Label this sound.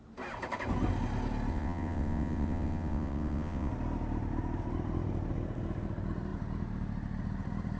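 motorcycle engine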